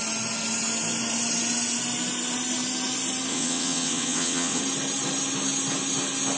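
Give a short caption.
Hand-held angle grinder running and grinding the steel surface of an excavator bucket pin as it turns in a lathe.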